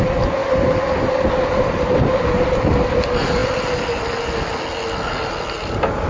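Knobby mountain-bike tyres humming on a paved road: one steady tone that slowly drops in pitch as the bike loses speed. Wind rumbles on the microphone underneath, with a few knocks from the ride.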